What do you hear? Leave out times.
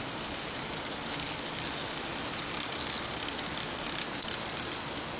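HO scale model freight train rolling past, a steady crackling rattle of its small wheels on the track that swells as the cars pass close.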